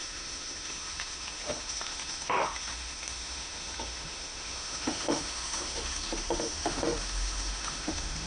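Freshly added chopped onions sizzling in hot oil in a nonstick frying pan, with steady high sizzling. A silicone spatula stirs and scrapes through them in a series of short strokes, the loudest about two seconds in.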